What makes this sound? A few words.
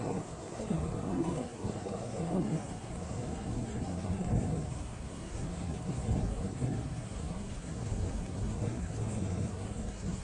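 thunder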